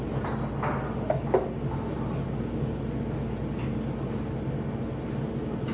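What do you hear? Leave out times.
Steady low mechanical hum of restaurant equipment, such as refrigeration or ventilation, holding a few fixed tones at an even level.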